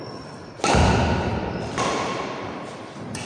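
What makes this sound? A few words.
badminton racket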